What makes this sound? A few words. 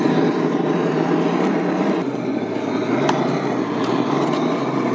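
hatchet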